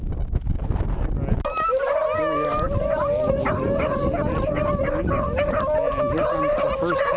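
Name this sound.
beagle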